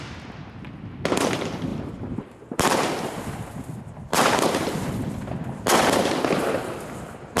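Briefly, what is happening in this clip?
Lesli 'Special Effects' consumer firework cake, a fused box of small-calibre tubes, firing shot after shot.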